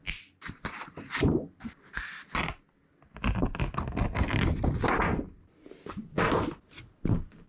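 Paper handling: a pad of comic book art boards is opened and a sheet slid out, making irregular rustling and sliding, with short knocks and thunks as the boards and a hardboard clipboard are handled. The longest stretch of rustling falls a little before the middle.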